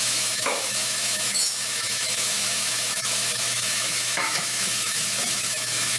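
Diced eggplant sizzling in hot oil in a stainless steel saucepan on an induction hob, a steady hiss, stirred with a wooden spatula that knocks against the pan a few times.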